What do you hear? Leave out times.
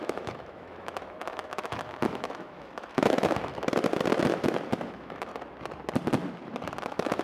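Fireworks going off close by.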